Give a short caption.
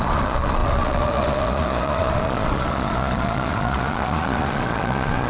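Electric tram running on its rails with a steady low rumble.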